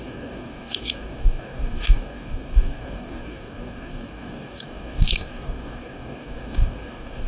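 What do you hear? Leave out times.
Computer mouse clicks: about a dozen sharp, irregularly spaced clicks, with soft low knocks in between.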